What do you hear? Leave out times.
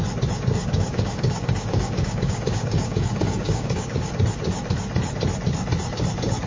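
Small wooden motorboat's engine running steadily under way, a constant low, evenly pulsing chug.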